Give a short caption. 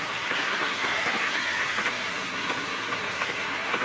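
Loaded container wagons of a freight train rolling past close by, with a steady clickety-clack of wheels over the rail joints.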